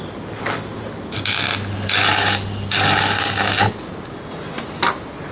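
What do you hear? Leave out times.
Stick arc welding.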